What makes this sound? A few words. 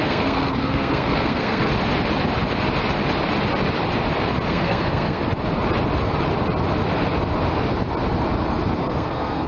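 car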